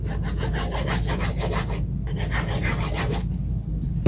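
Fine metal tip of a squeeze bottle of liquid glue scratching over black cardstock in quick zigzag strokes, in two runs with a short pause about two seconds in. A single knock near the end.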